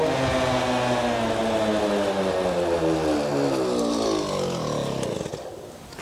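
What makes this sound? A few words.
scooter engine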